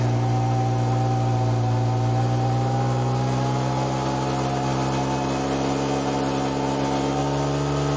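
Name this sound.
motorcycle engine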